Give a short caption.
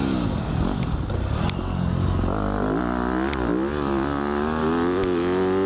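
Yamaha dirt bike engine under hard riding, its pitch climbing and dropping back over and over as it accelerates and eases off around the track.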